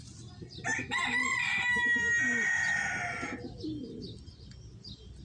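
A rooster crowing once: one long call starting about a second in and fading out by about four seconds in.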